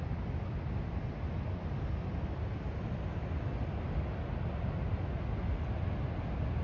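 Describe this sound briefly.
Niagara River's rushing water.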